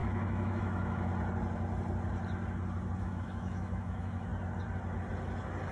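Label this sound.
engine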